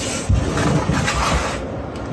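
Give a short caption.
Rummaging among objects on a shelf: rustling and handling noise with a few short knocks as things are moved.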